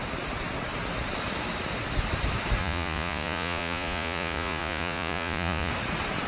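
Steady, even rush of an incoming storm, with a few brief low thumps a little over one and a half seconds in.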